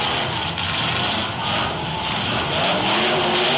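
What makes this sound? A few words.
truck engine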